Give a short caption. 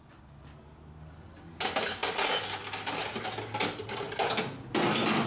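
Metal hand tools clinking and clanking in short knocks while a wrench is hunted for.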